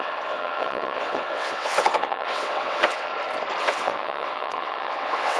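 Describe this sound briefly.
Outboard motor running steadily, a drone with several steady tones, with scattered sharp clicks and short hissy bursts over it.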